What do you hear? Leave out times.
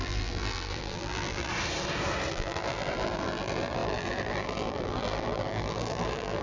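Harrier jump jet's Pegasus turbofan whining steadily.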